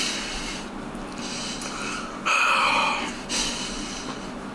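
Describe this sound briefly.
A man breathing heavily in and out, with several noisy breaths.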